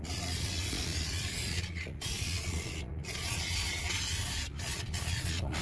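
Aerosol can of Krylon High Heat silver paint spraying, a steady hiss broken by several short pauses as the nozzle is released and pressed again.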